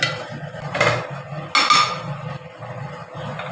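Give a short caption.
A metal spoon knocking and scraping against a metal cooking pot and a plate while scooping out cooked rice: a few sharp clinks.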